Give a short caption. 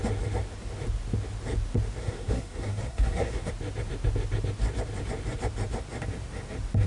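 Prismacolor colored pencil scratching and rubbing on drawing paper in many short shading strokes, laying down dense dark tone.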